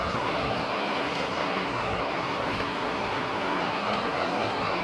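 Steady rushing of churning whitewater in a river rapid.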